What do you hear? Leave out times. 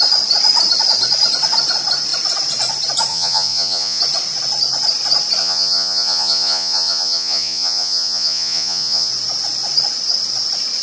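Insect chorus: a steady, high-pitched shrill drone.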